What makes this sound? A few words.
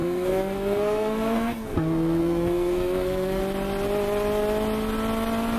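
car engine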